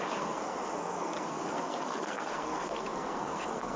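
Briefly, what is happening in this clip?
Steady rush of flowing river water.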